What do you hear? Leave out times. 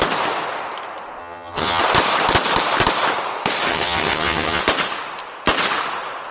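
Several revolvers fired at once, their shots overlapping in quick, uneven strings that echo and fade.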